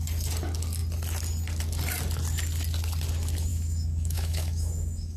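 Edible-nest swiftlets in a swiftlet house making many short, sharp clicks and brief high chirps over a steady low hum.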